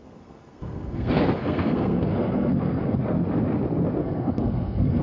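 Film soundtrack effect: a sudden, loud rumbling noise starts about half a second in and keeps going steadily.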